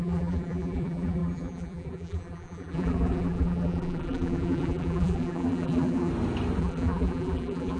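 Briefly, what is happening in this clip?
Engine hum and road rumble heard from inside a moving road vehicle, with a steady pitched engine note.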